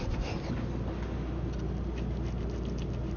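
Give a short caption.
Kitchen knife sawing through the baked pastry crust of a quiche, a steady run of many small crackly scrapes.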